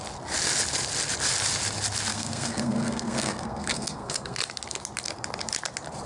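Plastic bubble wrap and a zip-lock bag crinkling and rustling as a part is pulled out of them by hand. A run of sharp crackles comes in the second half.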